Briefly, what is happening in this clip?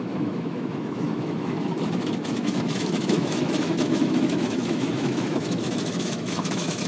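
Automatic car wash heard from inside the car: a steady rumble of water and wash machinery against the body and glass, with a few sharp knocks.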